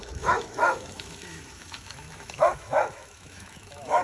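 A dog barking: short barks in quick pairs, about five in all, the last one near the end.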